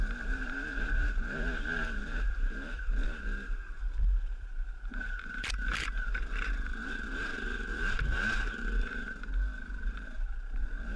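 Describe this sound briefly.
Enduro dirt bike engine running under load on a rocky trail, revving up and down as the rider works the throttle, with knocks from the rough ground.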